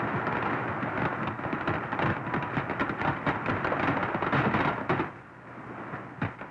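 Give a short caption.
Huge underwater rock blast: a continuous rushing, crackling noise of water and rock debris falling, with many sharp cracks.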